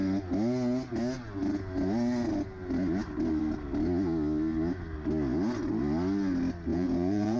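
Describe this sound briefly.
Dirt bike engine being ridden on and off the throttle.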